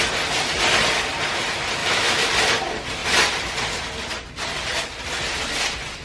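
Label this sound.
paper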